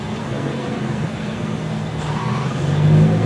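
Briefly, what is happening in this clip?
Street traffic: car and motorcycle engines running and moving off, with the rumble of a passing freight train.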